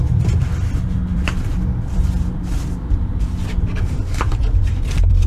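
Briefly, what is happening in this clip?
Paper being handled and rubbed with an ink pad to ink its edges: soft paper rustling and scuffing with a few irregular light taps.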